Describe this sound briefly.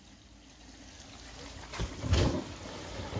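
Water spraying and trickling from the sprinkler jets along a backyard water slide.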